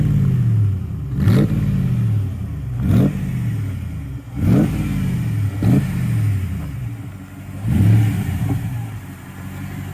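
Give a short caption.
Jaguar XKR Black Cat's supercharged 4.2-litre V8 exhaust as the parked car is revved over and over.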